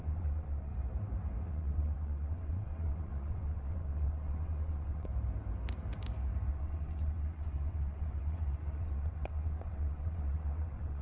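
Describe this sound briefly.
Wind buffeting the microphone on a ship's open deck: a steady low rumble that wavers quickly in level, with a few faint ticks.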